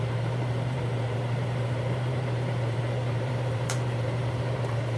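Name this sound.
cooking pot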